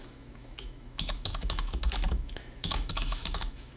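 Computer keyboard being typed on: irregular key clicks in short runs, starting about a second in.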